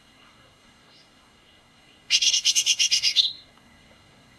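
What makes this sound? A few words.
leafbird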